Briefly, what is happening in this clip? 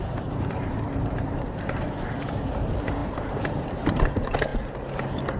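Mountain bike rolling down a dirt singletrack: steady tyre noise on the trail and a low hum, with scattered clicks and rattles from the bike over bumps.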